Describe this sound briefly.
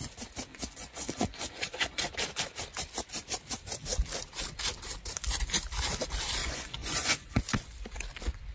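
Fingers rubbing across a ripe sunflower head, loosening the seeds.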